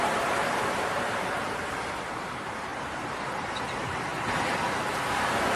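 Ocean surf washing in and out, a steady rush that slowly swells, eases and swells again.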